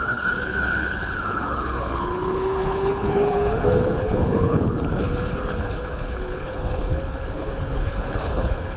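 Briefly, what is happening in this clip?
Emergency-vehicle siren.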